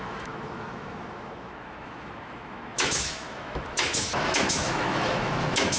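A tacker (nail gun) fastening pine boards: over a steady background noise, one loud sharp shot about two and a half seconds in, then several quick shots a second later.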